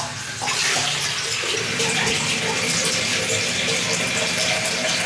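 Water running steadily, settling in about half a second in, as a jug is filled for the cooking pot.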